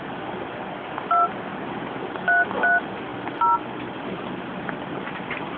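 Telephone touch-tone dialing: four short two-tone keypad beeps, the digits 2, 3, 3, 0, over faint phone-line hiss. The first comes about a second in, two follow close together just under two and a half seconds in, and the last comes near four seconds.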